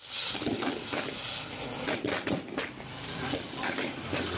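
Ground spinner firework (chakri) hissing and crackling, with irregular sharp pops. It starts abruptly just after the opening instant.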